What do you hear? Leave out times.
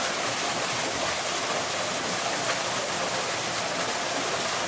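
Steady rushing of running water, with faint voices in the background.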